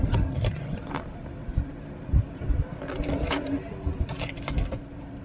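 Grey plastic interlocking model-tank puzzle pieces clicking and rattling as they are handled and pressed together, in irregular sharp clicks over a faint steady hum.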